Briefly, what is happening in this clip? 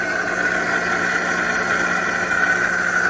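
ChefWave Milkmade nut milk maker running its program, its motor whirring steadily as it blends sunflower seeds and water into milk.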